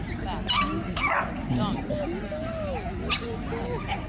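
A dog barking twice in quick succession about a second in, over background chatter.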